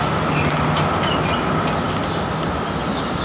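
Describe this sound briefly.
Distant chorus of Brood II periodical cicadas: a steady droning hum, with scattered faint clicks over it.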